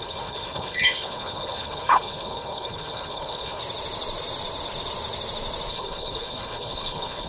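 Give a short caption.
Evening outdoor ambience of insects singing steadily, with a few short bird calls.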